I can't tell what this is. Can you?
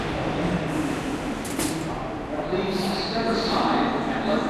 Walking into Chambers Street Station as a Train Arrives (NYC Subway)
Walking into Chambers Street Station as a train arrives (possibly a 3-train). NYC Subway.
*If an MTA announcement is included in this recording, rights to use the announcement portion of this audio may need to be obtained from the MTA and clearance from the individual making the announcement.
mta, new-york, station